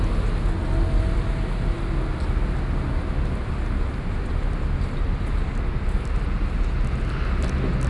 Guangming Rd., Luzhou - walking in the Street
Rainy days, walking in the Street, Binaural recordings, Zoom H6+ Soundman OKM II